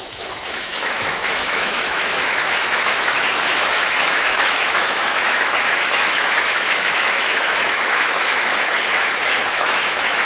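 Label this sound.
applause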